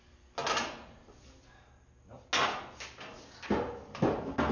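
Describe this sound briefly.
Metal 16-inch gun powder cans clanking and banging against each other and the deck as they are shifted by hand: about six sharp knocks, each with a short metallic ring.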